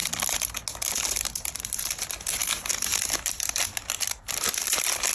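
Clear plastic wrapping crinkling and rustling in the hands as a radio antenna is slid out of its sleeve: a run of irregular crackles with a short pause about four seconds in.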